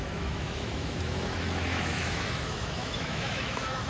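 Busy street traffic: cars and motor scooters running past, with a low engine rumble that swells about a second in and fades toward the end.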